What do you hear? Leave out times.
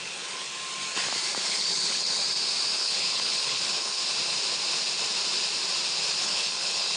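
Gas hissing as it burns at a ring of brass multi-jet burners fed with an HHO gas, hexane and compressed-air mix.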